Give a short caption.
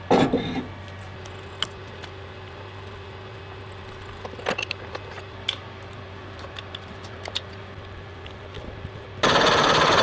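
A few light metal clicks and knocks as a heavy spindle housing is handled.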